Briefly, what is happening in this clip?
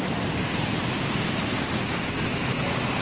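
Swollen river in flood rushing past: a loud, steady rushing noise of fast-flowing floodwater breaking into waves.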